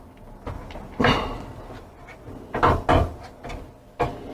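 A few short knocks and clicks, two in quick succession near the middle, as a monitor circuit board and its plastic lugs and connectors are pressed and seated in the metal chassis.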